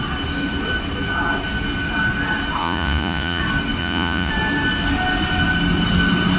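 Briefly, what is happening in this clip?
MEMU train coaches rolling past, the wheels clicking over rail joints at a regular beat under a steady high whine.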